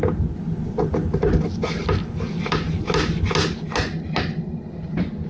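Valve lifters in a 1942 Farmall H engine block clicking as they are slid into their lubed bores and worked up and down by hand: a string of irregular sharp metal clicks, loudest in the middle.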